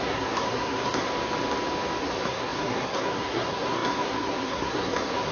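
Computer case fans running steadily at about 1300 to 1700 RPM, with a thin steady whine and faint light ticks about twice a second, sparser toward the end.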